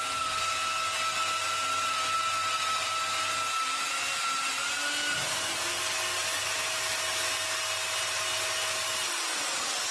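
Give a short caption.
Electric facing tool of a Nowatech ZHCN-315CNC butt-fusion welder running and trimming the ends of plastic pipes.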